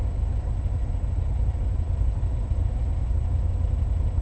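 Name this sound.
car engine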